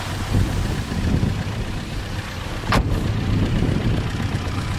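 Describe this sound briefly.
Ford Scorpio's 2.0-litre DOHC four-cylinder idling steadily.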